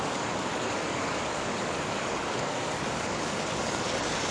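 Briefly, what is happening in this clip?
Small dome-shaped fountain splashing steadily into a shallow stone basin.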